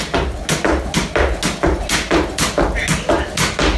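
Jump rope slapping a hardwood floor and feet landing, a steady rhythm of sharp taps about four a second.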